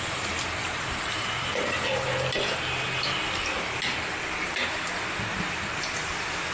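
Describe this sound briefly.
Steel ladle stirring laccha semai in milk in a steel pot, with a handful of sharp clicks as the ladle knocks the pot's side, over a steady low hiss.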